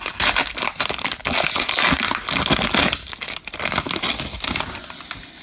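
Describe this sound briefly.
Plastic wrapper of a baseball card pack being torn open by hand, a series of sharp rips and crinkling rustles.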